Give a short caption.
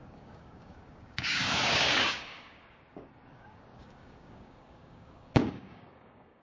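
Homemade fireworks rockets going off.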